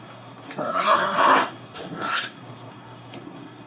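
Six-week-old puppies vocalising in play as they tug at a rope toy: a short, loud outburst about a second in and a briefer one just after two seconds.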